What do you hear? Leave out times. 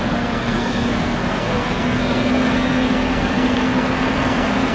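Fire engine siren.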